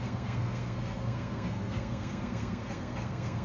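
A steady low machine hum runs throughout, with faint soft strokes of a slicker brush through a dog's coat.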